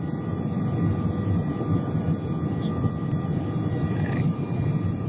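Loud steady rumble inside an airliner cabin during landing: jet engine and airflow noise, with a faint steady whine above it.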